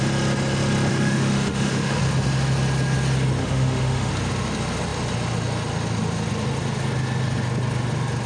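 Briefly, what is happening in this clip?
A vehicle's engine running steadily while it drives along, heard from inside the passenger cab. Its pitch rises and falls a little as the speed changes.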